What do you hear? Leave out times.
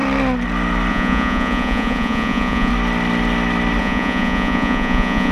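Motorcycle engine running at road speed, its pitch climbing slowly as it pulls.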